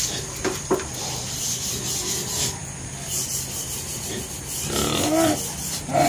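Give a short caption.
Native pigs in a pen: rustling and scraping.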